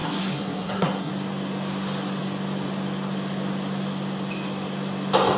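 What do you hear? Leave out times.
Steady low hum of kitchen equipment, with a few short knocks and rubs as flowers and a glass vase are handled at a stainless-steel sink.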